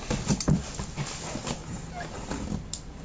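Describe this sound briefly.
Scissors snipping through packing tape on a cardboard box, with the box being handled and knocked on a wooden floor: scattered sharp clicks and knocks with quiet stretches between.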